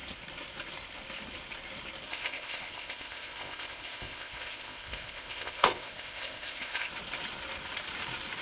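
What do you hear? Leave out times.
Rain and hail falling, a steady hiss that slowly grows louder, broken by sharp cracks of single hailstones striking: two early on.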